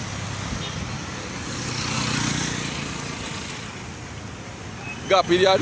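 Street traffic noise, with a motor vehicle passing and swelling loudest around two to three seconds in.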